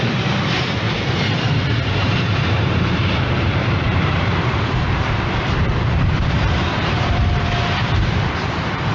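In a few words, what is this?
jet airliner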